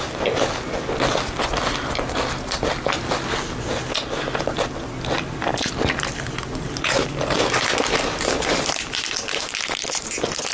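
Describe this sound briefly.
Crunching and chewing of a chocolate-coated wafer bar close to a clip-on microphone.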